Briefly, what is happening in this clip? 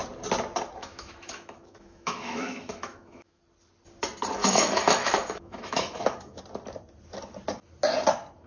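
Metal spoons and knives clattering as they are set into a plastic drawer organizer: a string of sharp clicks and clacks.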